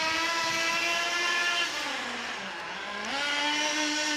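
Small SH .18 nitro engine of an HSP Camper RC buggy idling steadily during break-in; about two seconds in its pitch sags, then climbs back to the idle about a second later.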